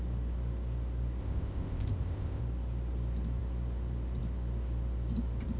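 Computer mouse button clicks, each a quick press-and-release: about six in the second half, roughly a second apart at first and closer together near the end. A faint steady low hum runs underneath.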